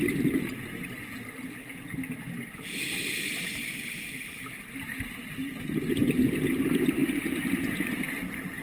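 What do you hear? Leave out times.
Scuba diver breathing through an open-circuit regulator underwater. Each breath is a brief hiss on the inhale.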